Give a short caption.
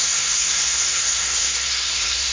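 Steady, loud hiss like spray or escaping air.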